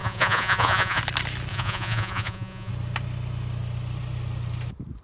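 Stiff plastic blister packaging cracking under a car tyre in a dense run of sharp cracks for about two seconds, with one last click soon after, over the steady hum of the car's running engine, which cuts off near the end.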